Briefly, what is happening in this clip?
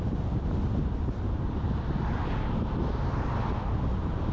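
Wind buffeting the microphone of a car-mounted camera over the steady low rumble of the car driving along the road.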